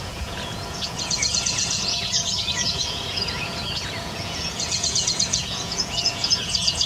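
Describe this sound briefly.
Yellow-billed cuckoo calling.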